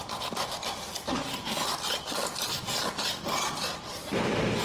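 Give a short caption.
Hand scrub brush scrubbing the wet, soapy rubber of a motorcycle tyre, in quick repeated back-and-forth strokes.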